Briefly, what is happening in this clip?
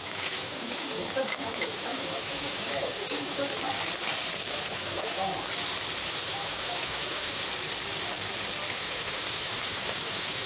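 Abalone, tiger prawns and snow peas sizzling steadily on a hot teppanyaki iron griddle.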